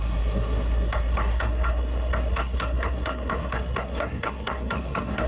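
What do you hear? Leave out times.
Cleaver mincing garlic and chili on a round chopping board.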